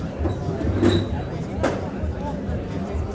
berlin, john-foster-dulles-allee: haus der kulturen der welt, terrasse - the city, the country & me: terrace of house of the cultures of the world
at the terrace during a concert of giant sand at wassermusik festival
the city, the country & me: august 5, 2011
Berlin, Germany, 5 August